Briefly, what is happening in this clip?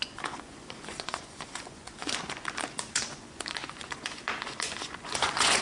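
Gloved hands working a blued steel socket wrench.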